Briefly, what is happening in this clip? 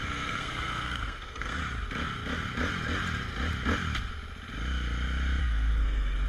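Motocross bike engine running at low revs.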